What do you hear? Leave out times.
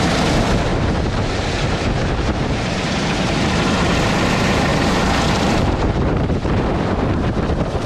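Rescue helicopter hovering close overhead, its rotor and turbine engine running steadily, with wind rushing over the microphone from the rotor downwash.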